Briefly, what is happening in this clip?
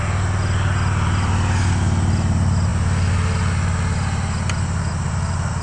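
Outdoor ambience.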